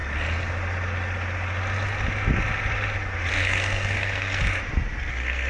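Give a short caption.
Surf breaking on a sandy beach.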